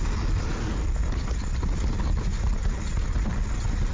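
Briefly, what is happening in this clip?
Radon Swoop 200 full-suspension mountain bike ridden fast down a dirt trail: a steady rush of wind buffeting the action camera's microphone over the rumble of knobby tyres on dirt, with a few sharp clicks and rattles from the bike.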